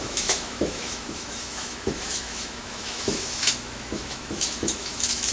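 Marker writing on a whiteboard: faint, short scratchy strokes, a dozen or so, scattered unevenly.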